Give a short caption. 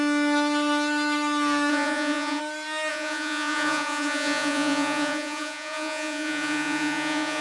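Corded oscillating multi-tool cutting through the truck's plastic front bumper cover along a taped line.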